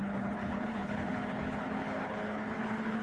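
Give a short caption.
Peugeot 106 race car's four-cylinder engine heard from inside the cabin, running hard under load.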